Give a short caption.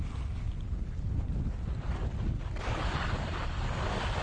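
Wind buffeting the microphone of a skier's camera during a downhill run, a constant low rumble, with skis hissing over the snow.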